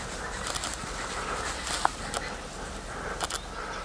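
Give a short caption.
Wild birds calling: runs of short, quickly falling chirps.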